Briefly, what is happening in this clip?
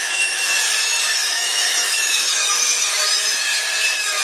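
Sliding compound miter saw running and cutting through a white shelf board, a steady cutting noise with a whine that wavers in pitch as the blade is fed through.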